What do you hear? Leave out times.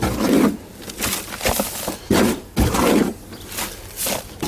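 Hands breaking apart and rummaging through the compost of a potato pot, an irregular run of crumbling and rustling noises.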